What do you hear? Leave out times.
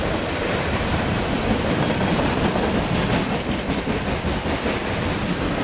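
Loaded coal cars rolling past: steady rumble of steel wheels on the rails with clickety-clack over the rail joints.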